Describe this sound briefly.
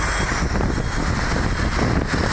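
A car driving on a road, heard from inside the cabin.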